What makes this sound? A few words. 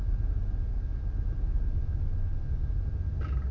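rumble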